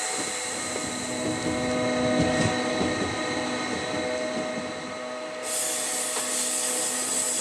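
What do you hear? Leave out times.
Bernina Express train running on the mountain line.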